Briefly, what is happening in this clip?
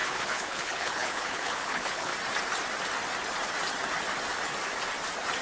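Steady rain falling: an even hiss with a fine patter of individual drops, unchanging throughout.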